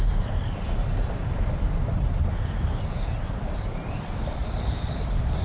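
A low, uneven rumble, with a small bird's short high chirps repeating about every second or two.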